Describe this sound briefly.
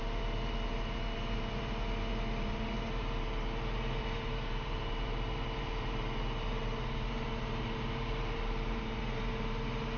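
Diesel engine of a John Deere self-propelled sprayer running steadily, heard inside the cab as a constant hum with a faint steady whine over it.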